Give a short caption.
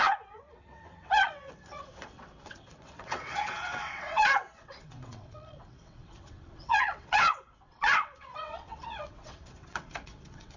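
Beagle puppy barking.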